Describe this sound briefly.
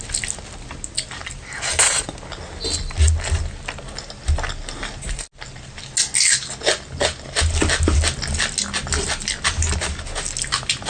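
Close-miked eating sounds: wet chewing and lip smacks of rice mixed with kadhi eaten by hand, with scattered small clicks and squishes from fingers working the rice on a steel plate.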